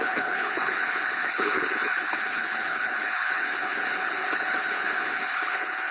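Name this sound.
hand mixer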